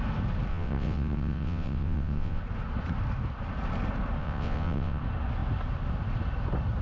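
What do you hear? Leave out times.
Wind buffeting a GoPro action camera's microphone on a moving bicycle, mixed with tyre and road noise, with scattered light clicks and rattles.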